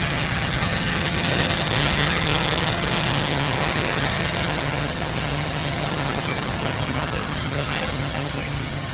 Wenchang St., Banqiao Dist. - Walking in the traditional market
Walking in a small alley, Walking in the traditional market
Binaural recordings
Zoom H4n + Soundman OKM II